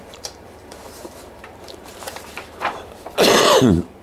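Soft rustling of paper sheets being leafed through, then a man coughs twice near the end.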